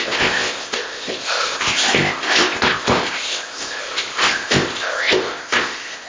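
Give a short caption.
Two people doing double burpees on a rubber-tiled floor: a steady, irregular run of thuds and slaps as hands drop onto the mat and feet jump back and land.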